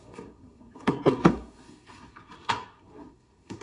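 Several sharp knocks and clatters of hard objects being handled, the loudest a quick run of them about a second in and more near the end, with a small room's echo.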